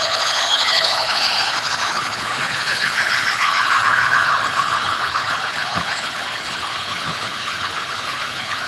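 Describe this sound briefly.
Hornby Merchant Navy 35023 model steam locomotive with a DCC sound decoder, its onboard speaker playing steam locomotive running sounds, mixed with the rolling rumble and clatter of model coach wheels on the track as the train passes.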